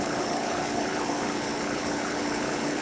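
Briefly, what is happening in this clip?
Electric vacuum pump running with a steady hum, pumping the air out of a glass bell jar to lower the pressure inside.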